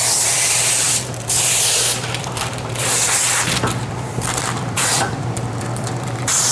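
Hand spray wand on a hose spraying slip solution onto window tint film in about five short hissing bursts, with a steady low hum underneath.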